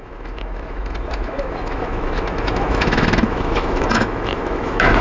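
A nut being tightened with a small spindle wrench onto the sanding drum of a Triton oscillating spindle sander: light metal clicks and scrapes over a steady hiss, with a bird cooing. A louder sudden sound comes near the end.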